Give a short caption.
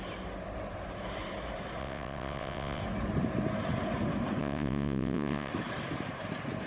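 Twin ALCO WDM-3A diesel-electric locomotives working hard under full power, their chugging engine note growing louder as they approach.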